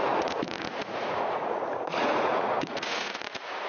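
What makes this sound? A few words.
fireworks cake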